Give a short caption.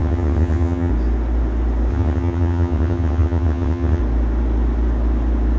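Steady low mechanical hum with an even hiss, a constant background drone that does not change.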